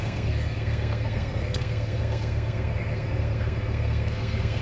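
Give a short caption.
Steady low outdoor rumble.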